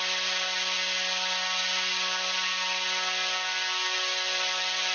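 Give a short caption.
T-Motor U13 100 kV brushless motor driving a 29-inch three-blade carbon-fibre propeller at full throttle: a loud, steady drone of constant pitch over a rushing of air.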